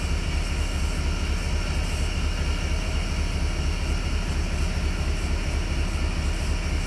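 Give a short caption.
A steady low mechanical drone of a running engine or machine, pulsing fast and evenly.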